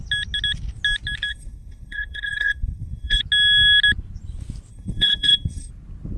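Nokta handheld pinpointer beeping in quick clusters of two or three short beeps, about once a second, with one longer steady beep around three and a half seconds in, as its tip is worked through the soil of a dig hole. The beeping signals metal close to the probe tip.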